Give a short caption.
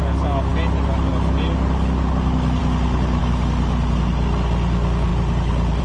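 Six-cylinder piston engine of a Piper PA-32 Cherokee Six catching on start-up and settling into a steady run, heard from inside the cockpit.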